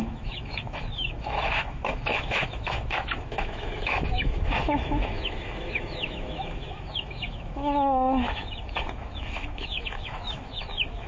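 A small flock of chickens clucking and calling, with many short, high, falling peeps throughout and one longer wavering call about seven and a half seconds in. A run of sharp clicks comes about one and a half to three and a half seconds in.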